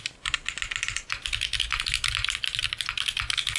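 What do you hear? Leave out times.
Fast, continuous typing on a Sierra S prototype 60% custom mechanical keyboard with lubed, broken-in MMD Cream switches, GMK Lux keycaps, a half FR4 plate on a 30A O-ring mount, and lubed screw-in stabilizers. The keystrokes come in dense runs broken by a few short pauses.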